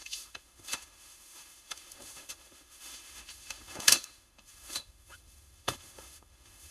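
Scattered clicks and knocks of camp gear being handled. The loudest is a sharp clack about four seconds in, followed by a brief high metallic ring; another sharp knock comes about six seconds in.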